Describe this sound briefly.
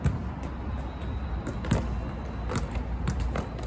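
A football being touched and kicked on stone paving.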